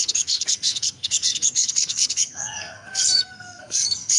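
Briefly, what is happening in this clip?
Male olive-backed sunbird (sogon) singing.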